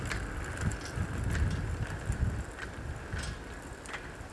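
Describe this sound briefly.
Casters of a wheeled whiteboard rolling along a concrete sidewalk: a rumble with irregular clicks and rattles, fading as it is pushed away.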